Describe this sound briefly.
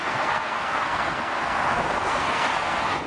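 Motorway traffic passing below: engine and tyre noise from cars and heavy trucks, with some wind on the microphone.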